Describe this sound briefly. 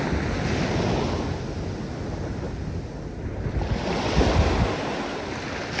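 Small waves breaking and washing up a coarse sand beach in slow swells, with wind buffeting the microphone in gusts.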